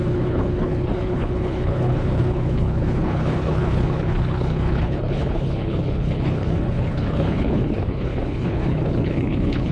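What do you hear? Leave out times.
Quad bike (ATV) engine running while being ridden along a farm track, steady and close.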